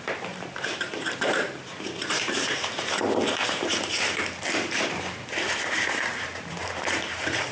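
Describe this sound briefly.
Handling of a metal nesting wine goblet and its black fabric pouch: fabric rustling and many light clicks and knocks.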